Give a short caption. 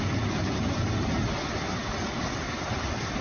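Small waterfall pouring over a low rock ledge into a pool: a steady rushing and splashing of water with a deep low rumble.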